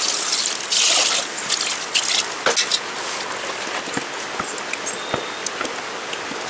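A ladle stirring and sloshing liquid chutney in a bucket, with a louder splash about a second in and scattered light clinks of steel utensils.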